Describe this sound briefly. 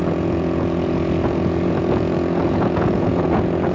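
Engine of a moving road vehicle running steadily.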